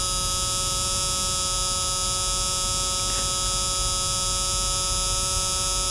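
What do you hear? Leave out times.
A steady electrical hum made of several fixed tones at an even level.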